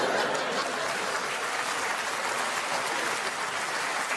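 Live audience applauding: clapping breaks out and goes on at a steady level.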